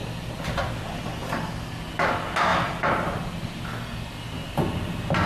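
Front wall panel of a vertical platform lift being lifted and shifted off by hand, knocking against its frame in sharp clunks: three close together a little over one and a half seconds in, then another cluster near the end. A steady low hum sits underneath.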